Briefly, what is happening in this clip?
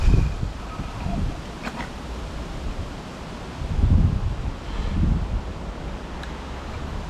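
Wind buffeting the microphone in low rumbling gusts.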